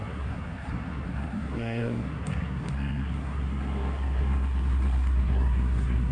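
Road traffic: a motor vehicle's low engine hum that grows louder over the last few seconds as it draws close.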